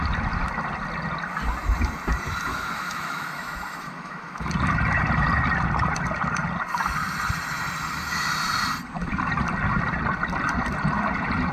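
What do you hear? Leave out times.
Scuba diver's regulator breathing heard underwater.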